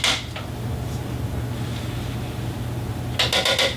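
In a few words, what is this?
food processor bowl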